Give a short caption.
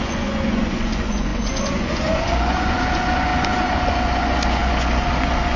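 Cabin sound of a Mercedes-Benz O405GN articulated bus with its OM 447h six-cylinder diesel and Voith automatic gearbox.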